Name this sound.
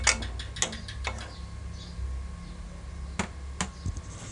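ladle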